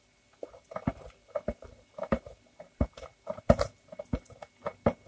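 Cheese being grated by hand on a perforated metal grater: a run of short, faint scraping strokes, roughly two a second and a little uneven.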